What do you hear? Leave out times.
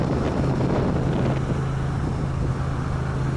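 Triumph Street Twin 900's 900 cc parallel-twin engine on its stock exhaust, heard from the rider's seat at road speed with wind noise.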